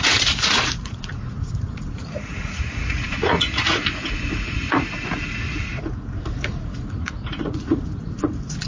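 A clear plastic bag crinkling as small parts are taken out of it. After about a second and a half it gives way to scattered light clicks and taps of small hardware being handled, with two sharper clicks about three and five seconds in.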